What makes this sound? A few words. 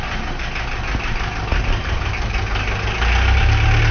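engine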